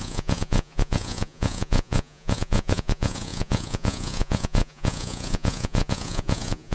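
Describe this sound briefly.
Electrical hum and hiss from a microphone sound system.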